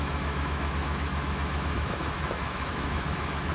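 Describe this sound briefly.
Tractor-mounted buzz saw (cordwood saw), its big circular blade driven by a Kubota B7100's three-cylinder diesel engine running at a steady speed, cutting tree branches into firewood. Each cut is a brief burst of high-pitched noise over the steady hum, about seven in all.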